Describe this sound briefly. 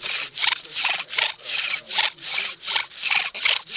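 Bow drill fire-making.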